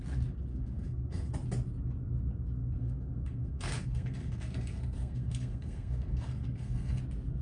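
Rustling and scattered small clicks and knocks of towels and nail-care supplies being gathered, with a sharper click about three and a half seconds in, over a steady low room hum.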